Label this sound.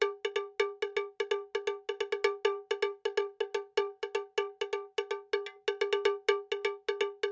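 percussion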